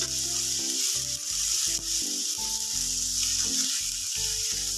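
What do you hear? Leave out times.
Boiled potato cubes sizzling in hot oil in a stainless steel frying pan while a spatula stirs and turns them.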